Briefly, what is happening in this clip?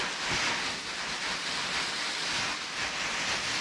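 Dry chips pouring and sliding out of a woven plastic sack onto a heap: a continuous dry rattling hiss, with the sack rustling as it is tipped.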